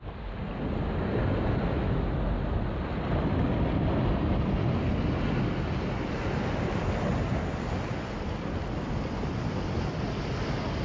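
Sea waves breaking and washing over a rocky shoreline in a steady rush of surf, with wind blowing on the microphone.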